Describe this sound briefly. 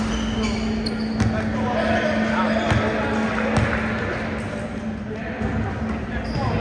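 A basketball bouncing on a hardwood gym floor, with short high sneaker squeaks and players' and spectators' voices echoing around the hall over a steady low hum.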